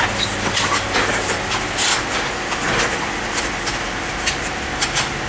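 Paper and plastic packaging and a cardboard box being handled, a run of small crackles, rustles and clicks, over a faint steady low hum.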